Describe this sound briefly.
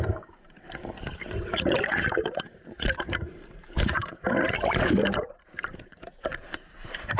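Seawater sloshing and gurgling around a camera dipped just under the surface, in irregular surges with many sharp knocks and clicks, over a faint steady hum.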